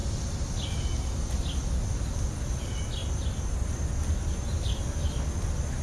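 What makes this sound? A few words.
sparrow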